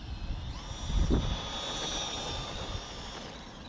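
Tamiya M05 electric RC car with a brushed motor and high-speed gearing running flat out, its high-pitched motor and gear whine coming in under a second in, holding steady, then fading as it runs away. A brief low rumble comes about a second in.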